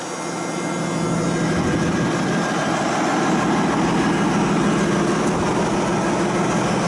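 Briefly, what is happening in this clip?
Heavy diesel engine running.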